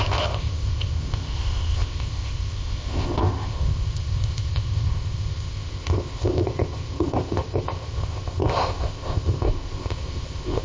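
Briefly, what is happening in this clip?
Hand work on small parts: scattered clicks and knocks of parts and tools set against a plastic light housing, and the crinkle of a small plastic bag of screws being opened, over a steady low hum.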